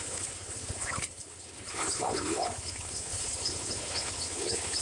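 Muddy water sloshing and splashing as a person wades and gropes by hand in a shallow ditch. Over a steady low rumble, a run of short high chirps repeats about three or four times a second from about halfway in.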